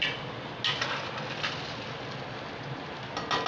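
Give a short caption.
Boiled mutton pieces sizzling in hot oil in a karahi.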